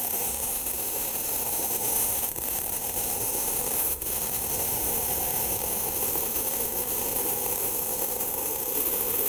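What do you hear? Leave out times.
MIG welding arc from a TopGun MIG 315VS welder running a bead on 20 mm thick steel plate.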